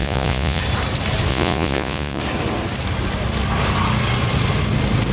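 Street-market ambience: a vehicle engine running steadily under a constant hiss, with a brief high squeak about one and a half seconds in.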